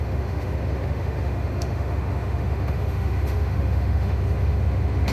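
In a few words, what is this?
diesel railcar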